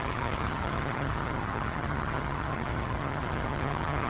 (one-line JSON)
{"title": "Ascolto il tuo cuore, città, I listen to your heart, city, Chapter LXIV - Shopping Saturday afternoon in the time of COVID19 Soundwalk", "date": "2020-05-02 17:19:00", "description": "\"Shopping on Saturday afternoon in the time of COVID19\" Soundwalk\nChapter LXIV of Ascolto il tuo cuore, città, I listen to your heart, city\nSaturday May 2nd 2020. Shopping in district of San Salvario, Turin, fifty three days after emergency disposition due to the epidemic of COVID19.\nStart at 5:19 p.m., end at h. 6:03 p.m. duration of recording 44’20”\nThe entire path is associated with a synchronized GPS track recorded in the (kml, gpx, kmz) files downloadable here:", "latitude": "45.06", "longitude": "7.68", "altitude": "245", "timezone": "Europe/Rome"}